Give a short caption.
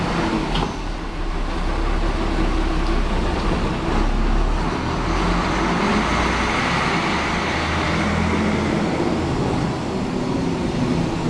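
Fiat 418 AC city bus heard from inside the passenger cabin: the diesel engine running under way, its note shifting up and down as the manual gearbox is worked.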